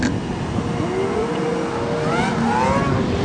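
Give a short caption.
Road and traffic noise from a moving vehicle, broken by quick runs of clicks and knocks.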